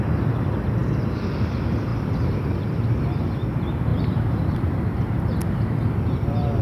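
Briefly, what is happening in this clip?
Outdoor ambience.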